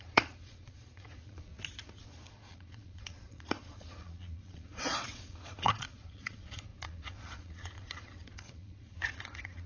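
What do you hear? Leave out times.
Close-up handling of a Kinder Surprise's yellow plastic capsule, its small plastic toy figure and folded paper leaflet.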